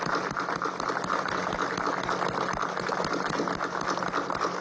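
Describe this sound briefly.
An audience applauding steadily through a long, unbroken round of clapping, with a faint low hum underneath.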